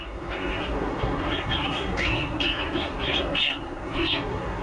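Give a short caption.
Pet budgerigars chirping and chattering in their cage.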